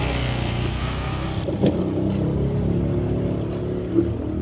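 A motor vehicle's engine running nearby: a steady low hum, with a hiss on top that fades out after about a second and a half.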